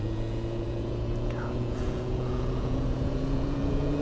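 Sport motorcycle engine running at a steady cruise, its note rising slowly as the bike gains a little speed, over a low rumble of wind and road noise.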